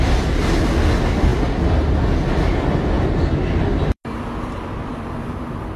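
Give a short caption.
Loud rumble of a subway train running through an underground station.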